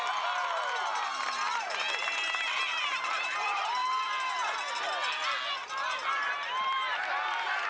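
A crowd of spectators shouting and cheering, many voices overlapping at once throughout.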